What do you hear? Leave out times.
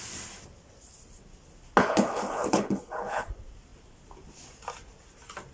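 Handling noises from a corded gaming mouse and a keyboard in a foam-lined case.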